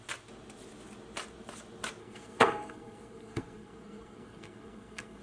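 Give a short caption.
A deck of oracle cards being shuffled by hand.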